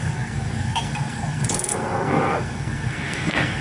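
A few light clicks and clinks, the loudest cluster about two-thirds of a second before the middle, with short soft hisses, as a small jeweler's gas torch is picked up and lit.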